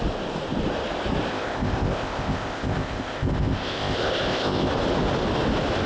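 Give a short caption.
Sea waves washing and surging against the shore, with wind gusting across the microphone.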